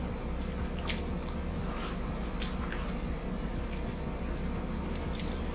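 Close-up chewing and wet mouth sounds of people eating rice and grilled chicken by hand, with scattered small clicks and squishes. Under it runs the steady hum of a room air conditioner.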